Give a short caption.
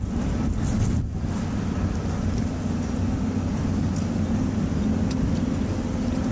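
Steady low rumble of outdoor construction-site noise on a rooftop.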